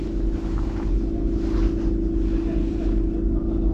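A steady low machine hum holding one pitch, with a faint rumble underneath.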